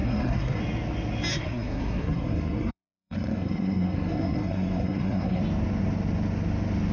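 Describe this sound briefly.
Car engine and tyre noise heard from inside the cabin while driving along a highway: a steady low drone.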